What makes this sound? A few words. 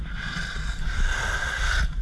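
skis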